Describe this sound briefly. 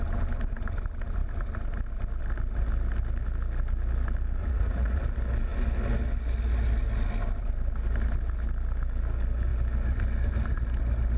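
Go-kart engine running while the kart laps, heard from a camera on its front plastic fairing, with a heavy, steady low rumble of vibration and wind.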